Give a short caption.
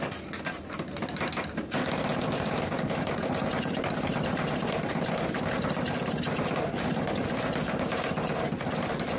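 Two metal spatulas rapidly chopping and scraping ice cream mix on the steel cold plate of a rolled ice cream machine: a fast, continuous clatter of metal taps.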